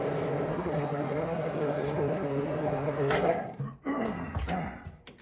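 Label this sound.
lathe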